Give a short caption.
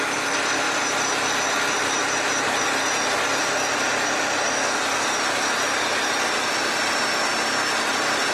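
Yamaha Grizzly 450 ATV's single-cylinder four-stroke engine running steadily.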